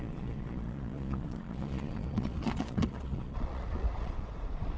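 Wind buffeting the microphone over water lapping around a kayak on the open water, with a short clatter of knocks a little past the middle.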